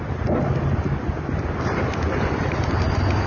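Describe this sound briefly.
Wind buffeting a phone microphone outdoors: a steady, fluctuating low rumble.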